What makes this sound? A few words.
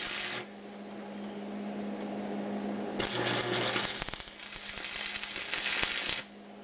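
arc welder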